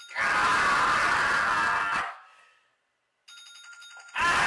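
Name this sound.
bell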